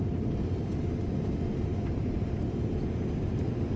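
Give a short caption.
Embraer 195's CF34-10E turbofan engines at takeoff thrust during the takeoff roll, heard inside the cabin as a loud, steady roar with a faint steady whine above it.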